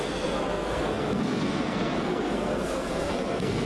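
Loud, steady din of a crowded sports hall: overlapping voices and movement, with a few short knocks, such as bodies landing on mats, mixed in.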